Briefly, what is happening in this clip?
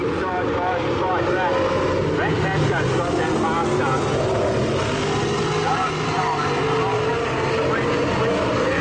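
Super sedan V8 engines racing on a dirt oval, the pack revving up and down as the cars pass and power through the turns.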